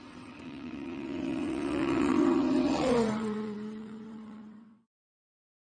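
Rally car approaching and passing at speed, its engine note growing louder and rising slightly, then dropping in pitch about three seconds in as it goes by and fading away. The sound cuts off suddenly near the end.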